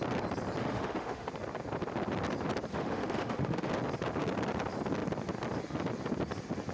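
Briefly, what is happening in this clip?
Wind rushing and buffeting against a phone microphone held at the open window of a vehicle moving at speed, with crackling gusts over steady road and engine noise.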